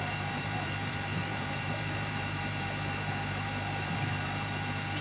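Steady low hum with a faint even hiss, unchanging throughout, and no distinct clicks or knocks: background room tone.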